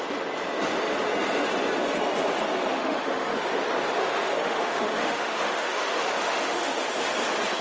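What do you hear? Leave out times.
Freight train cars, autoracks and boxcars, rolling past close by: a loud, steady noise of wheels on rail.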